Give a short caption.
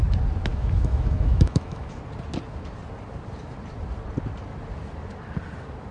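Footballs being kicked during outdoor team training: sharp thuds at irregular intervals.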